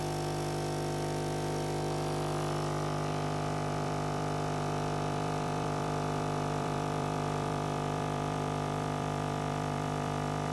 Nespresso coffee maker machine, Krups Essenza Mini XN1108.21 model, Recorded with a Zoom H2n.
coffeemachine, coffeemaker, coffee-maker, nespresso, coffee-machine